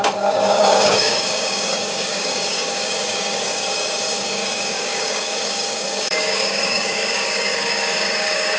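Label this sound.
bandsaw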